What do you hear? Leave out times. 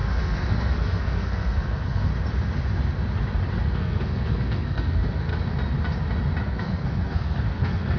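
Freight train cars rolling past, with a steady low rumble of steel wheels on the rails.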